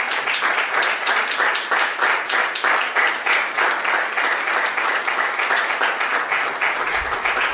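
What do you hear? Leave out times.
A roomful of guests applauding steadily.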